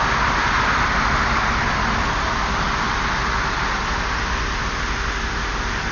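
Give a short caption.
Highway traffic: the steady hiss of tyres on the road, swelling as vehicles pass, over a low engine rumble.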